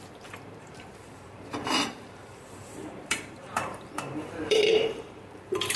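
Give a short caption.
Metal cookware knocking and clattering as marinated mutton pieces are put by hand from a steel bowl into a metal pressure cooker.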